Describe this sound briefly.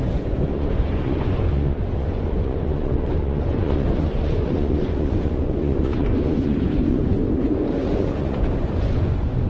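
Wind buffeting the microphone over the steady rush of sea water around a boat under way.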